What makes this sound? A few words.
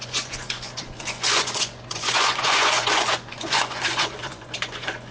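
paper bag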